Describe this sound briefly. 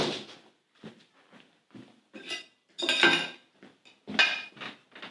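Crockery and cutlery clattering at a kitchen counter: a string of irregular clinks and knocks.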